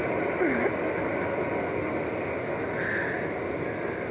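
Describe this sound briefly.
Helium venting through an MRI magnet's rooftop quench pipe during a quench.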